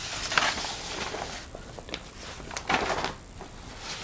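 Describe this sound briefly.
Irregular rustling and light handling knocks, a few short bursts spread through, as papers and the camera are handled.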